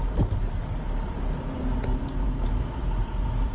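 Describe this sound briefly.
City street traffic heard from a moving electric scooter, with a heavy steady rumble of wind and road on the handlebar-mounted microphone.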